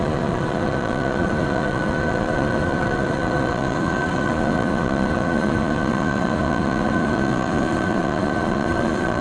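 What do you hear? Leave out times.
Siemens iQ300 front-loading washing machine with an iQdrive motor in its spin cycle: a steady hum and whine of drum and motor, its tones edging slightly higher in pitch across the stretch.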